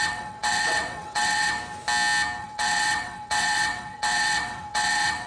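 Alarm buzzer sounding over and over, a buzzy tone about three times every two seconds, each pulse starting sharply and fading before the next.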